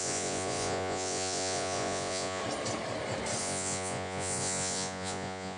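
Nickel Plate Road #514 diesel locomotive passing at close range, pulling passenger coaches: a steady throbbing engine over the rumble of wheels on the rails, with short bursts of hiss now and then.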